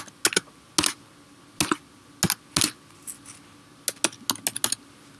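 Typing on a computer keyboard: separate clicking keystrokes in small irregular clusters, a pause of about a second past the middle, then a quick run of taps about four seconds in.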